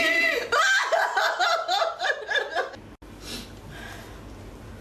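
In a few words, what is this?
laughter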